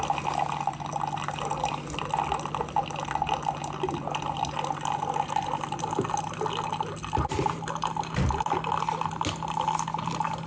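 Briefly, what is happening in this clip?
Keurig single-serve coffee maker brewing.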